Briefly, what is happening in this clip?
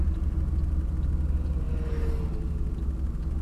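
Truck engine and tyre noise heard inside the cab while driving, a steady low rumble.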